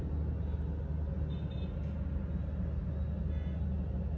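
Steady drone of dense street traffic at a busy intersection, mostly motorbikes with some cars.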